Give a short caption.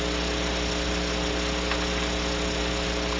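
Steady electrical hum with a constant hiss on the nest-box camera's audio feed.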